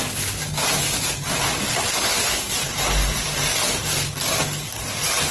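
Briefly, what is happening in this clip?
Artificial Christmas tree being assembled: its plastic branches rustle and crinkle in a run of short, irregular handling noises.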